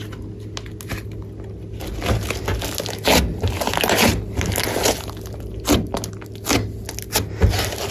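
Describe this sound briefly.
Hands stretching, squishing and folding a large mass of glossy slime, giving irregular sticky clicks and pops.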